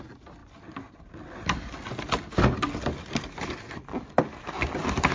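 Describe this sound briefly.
Stiff clear plastic clamshell packaging being handled and pulled apart by hand.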